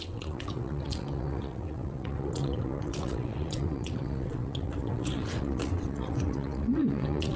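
A person eating artichoke leaves: soft chewing with scattered wet mouth clicks and smacks, over a low steady hum.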